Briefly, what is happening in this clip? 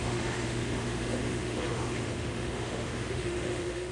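Store aquarium tanks' filtration running: steady trickling water with a low, even pump hum.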